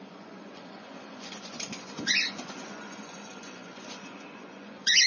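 Lutino cockatiel giving two short, sharp chirps, one about two seconds in and a louder one near the end. Just before the first chirp there is a flurry of scratching and rustling clicks.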